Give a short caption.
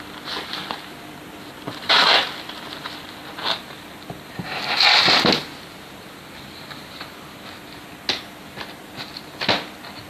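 Maine Coon kittens scuffling at play: scattered soft rustles, pattering and taps.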